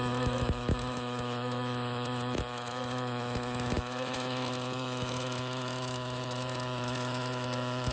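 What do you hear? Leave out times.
MIG welding arc of an automatic CNC welding machine running a seam: a steady buzzing hum with a few sharp crackles.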